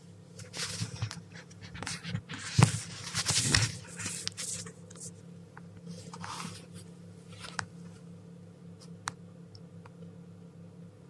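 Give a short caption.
A chick scrambling through wood shavings close by, rustling and bumping.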